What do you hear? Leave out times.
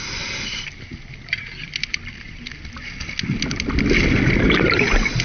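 A scuba diver's regulator breathing underwater.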